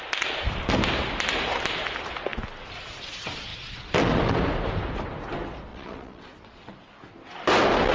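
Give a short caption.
Small-arms gunfire.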